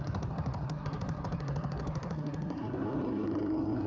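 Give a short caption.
Small gasoline push-mower engines running.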